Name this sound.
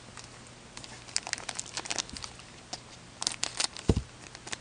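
card pack wrapper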